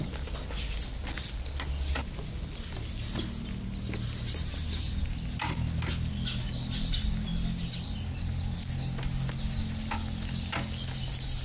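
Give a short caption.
Baby rabbits gnawing kernels off a cob of fresh yellow corn: faint, irregular crisp clicks and crunches, over a low steady hum.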